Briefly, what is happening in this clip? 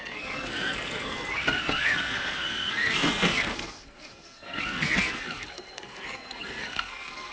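Electric motors and geared drivetrains of RC scale crawlers whining as they climb, the pitch rising and falling with the throttle.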